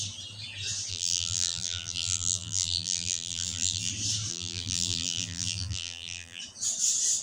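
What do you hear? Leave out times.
Many small birds chirping and twittering continuously in rapid overlapping calls.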